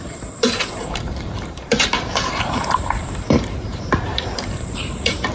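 Slotted metal spoon stirring sliced peaches in a large enamel bowl: irregular clinks and knocks of metal against the enamel, the loudest about halfway through.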